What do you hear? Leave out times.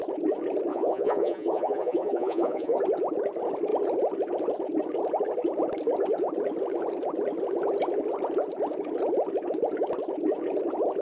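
Steady, unbroken bubbling water, like an aquarium's bubbler, with a fine crackling texture.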